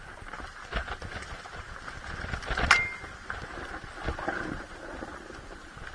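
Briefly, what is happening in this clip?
Enduro dirt bike rolling slowly down a steep, rocky singletrack.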